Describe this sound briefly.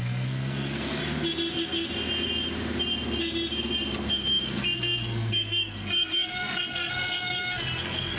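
Busy street traffic heard from inside a moving vehicle.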